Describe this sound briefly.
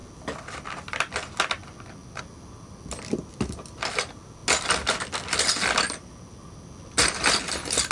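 Bursts of light clicking and clattering as small hand tools (tweezers, a soldering iron) and a charger's circuit board and plastic housing are handled and set down on the table, with a few scattered single clicks later on.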